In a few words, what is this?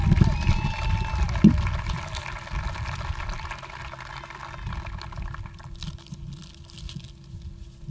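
wind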